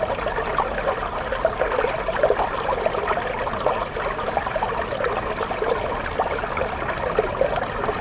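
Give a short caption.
Flowing water of a clear river heard through a submerged GoPro: a steady rush with many small bubbling crackles.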